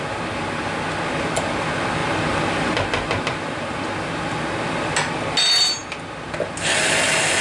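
A spoon scraping sour cream out of a plastic tub into a plastic jug, a steady scratchy rubbing over a constant background rush, with a few small clinks around five and a half seconds in. Near the end a louder steady hiss comes in for about a second and a half.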